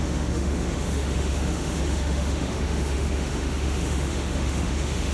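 A drill ship's machinery running with a steady low hum, under a loud, even rush of water churning at the sea surface below the hull.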